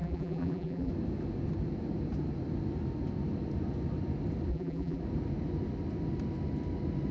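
Jet airliner cabin noise just after takeoff: a steady low rumble of engines and rushing air from a window seat over the wing, with a faint steady whine.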